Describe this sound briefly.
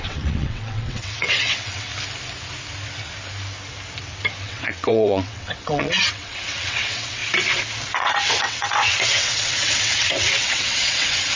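Vegetables sizzling and hissing in a hot wok as sliced peppers, carrots and okra go in and are stir-fried. A metal utensil stirs, scrapes and knocks against the pan throughout.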